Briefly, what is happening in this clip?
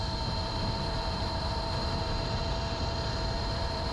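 Home-built electric motorcycle's motor whining at a near-steady pitch while riding, over a heavy low rumble of wind and road noise.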